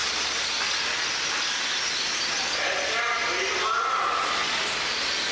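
Steady, hissing din of several electric RC stock trucks racing on an indoor dirt track. A voice is briefly heard over it about two and a half to four seconds in.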